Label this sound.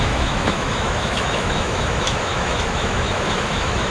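insect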